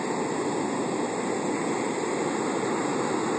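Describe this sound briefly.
Heavy storm surf breaking offshore and washing up a sandy beach: a steady rush of water that swells and eases slightly.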